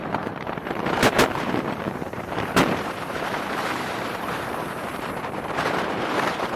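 Steady road and wind noise heard from inside a moving vehicle on a highway. Three sharp knocks cut through it: two in quick succession about a second in, and a third about a second and a half later.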